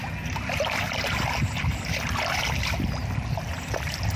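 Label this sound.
water splashing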